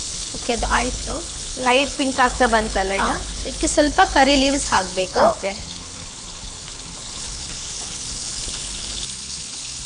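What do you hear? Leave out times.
Sliced onions and curry leaves sizzling steadily in hot oil in a nonstick frying pan, with a spatula stirring and scraping them.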